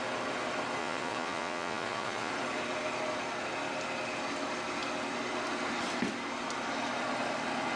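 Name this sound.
bandsaw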